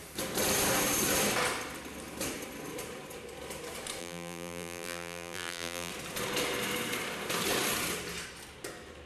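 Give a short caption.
Automated aluminium pipe-and-roller material-handling line driven by a pneumatic rack, running through its cycle: continuous metallic rattling and clattering of rollers, tubes and trays.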